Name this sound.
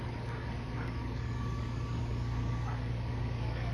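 fire truck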